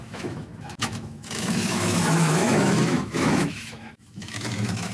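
Masking tape being peeled off a kayak's carbon-fibre cockpit, away from a wet bead of marine sealant, with a loud ripping noise lasting about two seconds from one and a half seconds in.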